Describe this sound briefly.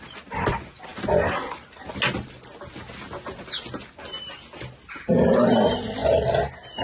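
Two dogs play-fighting: a string of short barks and growls in separate bursts.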